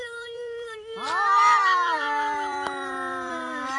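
Two cats yowling at each other in a face-off: one long, low, drawn-out yowl, joined about a second in by a second, louder, wailing yowl. Both slowly sag in pitch and swell again near the end. These are the threat yowls of a territorial standoff between cats.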